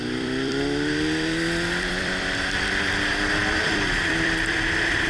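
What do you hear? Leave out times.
Motorcycle engine running under way.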